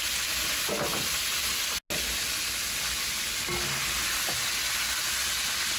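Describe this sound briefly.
Flour-battered conch pieces frying in hot oil, a steady sizzle, with a few clicks of a slotted spoon against the pan as they are stirred and lifted.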